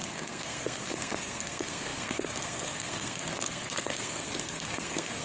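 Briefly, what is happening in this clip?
Rain falling in a forest.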